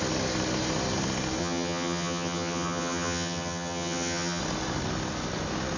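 Small gasoline engine running steadily at idle, a loud even drone.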